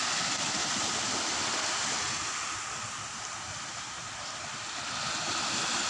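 Small sea waves breaking and washing up a sandy beach, a steady rushing wash that eases a little about halfway through and builds again as the next wave breaks.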